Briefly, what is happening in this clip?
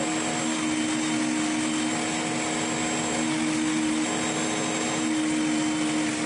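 Work Sharp Knife and Tool Sharpener running, a steady motor hum with the abrasive belt grinding along the steel edge of a bayonet as the blade is drawn through the guide in repeated passes, sharpening a dull edge.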